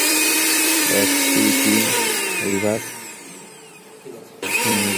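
Billion 550-watt mixer grinder's motor running unloaded with no jar fitted, a high steady whine. About two and a half seconds in it is switched off and winds down with a falling whine. About four and a half seconds in it is switched on again briefly and winds down once more near the end.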